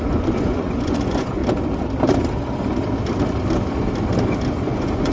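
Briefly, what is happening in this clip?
Yamaha golf cart driving over a gravel lane: a steady rumble of tyres crunching gravel, with constant small crackles and rattles.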